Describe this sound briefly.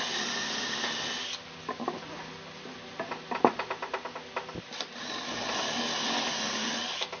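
Woodworking tool sounds: a tool runs steadily with a fast rattle in two stretches.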